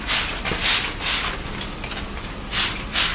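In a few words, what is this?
vacuum cleaner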